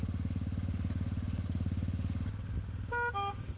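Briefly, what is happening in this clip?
A small engine running steadily.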